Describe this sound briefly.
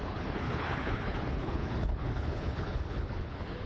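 Explosive demolition charges firing at the base of two concrete cooling towers: a sudden blast with a quick run of sharp cracks.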